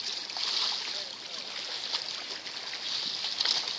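Sea water lapping and splashing in small waves, a steady rushing hiss with a few small splashes, and faint distant voices under it.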